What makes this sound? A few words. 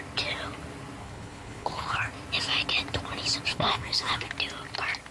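whisper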